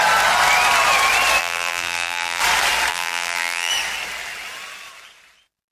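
Live concert audience applauding, with a few pitched cries on top, the sound fading away to silence about four and a half seconds in.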